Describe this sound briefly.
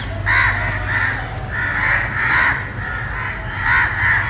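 Crows cawing.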